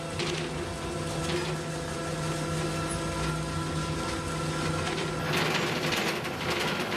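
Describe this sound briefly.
Underground coal-mining machinery running: a steady mechanical hum with several held tones under a hiss.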